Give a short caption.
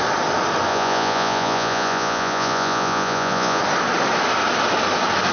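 Street traffic with a car passing close by.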